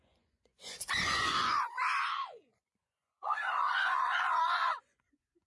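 Young person screaming in two bursts: the first, about half a second in, loud enough to distort and trailing off into a falling wail; the second, steadier, about three seconds in.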